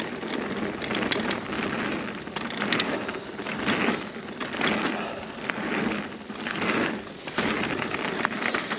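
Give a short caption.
Mountain bike ridden fast down a dirt singletrack, heard from a camera mounted on the bike: a steady rush of tyres on dirt with frequent sharp clatters and knocks from the bike's chain and parts as it runs over stones and roots.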